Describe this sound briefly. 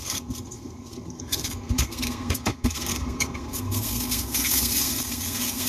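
A cleaver chopping through a large fish onto a thick wooden chopping block: repeated, irregular sharp chops, sometimes several in quick succession, over a steady low hum.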